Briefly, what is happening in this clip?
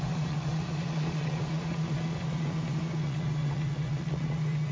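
Motorboat engine running steadily at towing speed, a constant low drone over the rush of wind and water.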